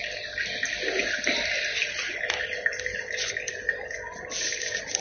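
Small tabletop fountain's water trickling and dripping into its basin, faint and steady with many small drip sounds.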